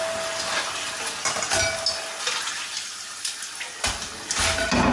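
Metal tongs clinking against a wok as chips are lifted out of the hot oil, each tap followed by a brief ringing tone, with a soft dripping. A louder clatter of the tongs near the end.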